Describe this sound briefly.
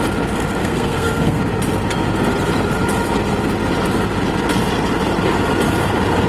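GM G12W diesel-electric locomotive's EMD two-stroke V12 engine running steadily as it shunts slowly past at close range.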